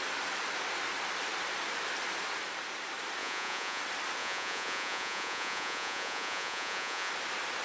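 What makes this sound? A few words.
rain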